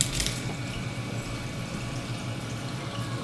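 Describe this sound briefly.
Reef aquarium water circulation: water trickling and dripping over a steady low hum.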